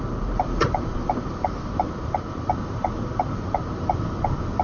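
Car turn-signal indicator ticking inside the cabin, an even tick about three times a second that starts about half a second in, with one sharper click just after it begins, over a steady low cabin rumble.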